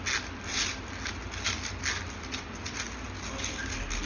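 Plastic rainbow Slinky spilling back and forth between two hands, its coils clacking together in a series of light, irregular clacks that are most frequent in the first two seconds.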